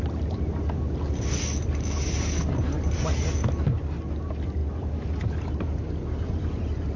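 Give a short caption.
Steady wind rumble on the microphone.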